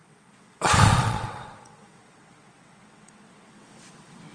Breathing Sighs
Sigh, Breathing, Groaning